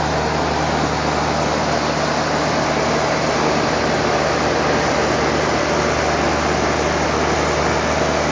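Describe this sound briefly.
Friedrich packaged terminal air conditioner (PTAC) running: a steady hum with a rush of air.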